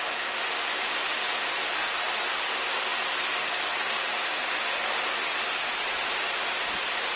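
Steady, even background hiss with no speech.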